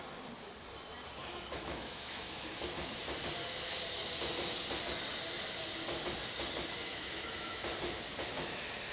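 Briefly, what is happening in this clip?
E7/W7 series Shinkansen train running slowly along the platform track: a steady rush of wheels on rail with some wheel squeal.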